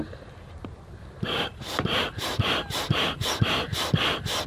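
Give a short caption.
Stand-up hand pump inflating an inflatable stand-up paddle board: a quick, even rhythm of hissing air strokes as the handle is worked up and down.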